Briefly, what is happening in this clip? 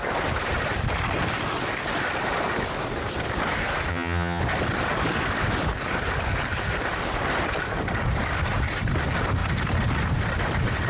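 Skis hissing over snow on a downhill run, with wind rushing over the camera's microphone: a steady rushing noise.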